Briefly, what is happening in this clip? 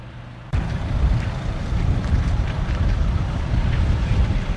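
Outdoor vehicle noise with wind buffeting the microphone and fire-engine diesels idling.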